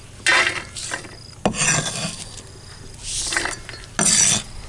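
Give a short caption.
Kitchen utensils at work.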